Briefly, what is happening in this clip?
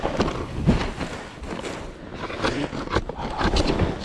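Irregular crunching, scraping and knocking from footsteps and gear being handled on snow and ice, with no steady motor running.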